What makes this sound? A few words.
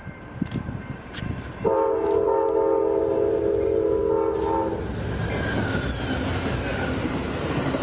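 train horn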